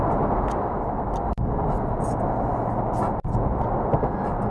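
Steady road and wind noise inside a car cabin while cruising at highway speed, cutting out for an instant twice.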